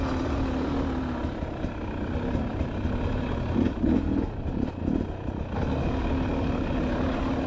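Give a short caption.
Dirt bike engine running under changing throttle, the revs rising and falling, with frequent brief drops where the throttle is eased off.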